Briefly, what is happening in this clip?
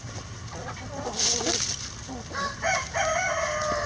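Chickens clucking.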